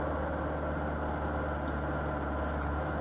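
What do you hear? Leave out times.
Backhoe loader's diesel engine running steadily, with faint voices underneath.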